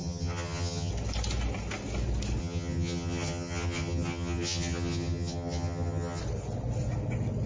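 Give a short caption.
Green plastic shopping cart being pushed over carpet.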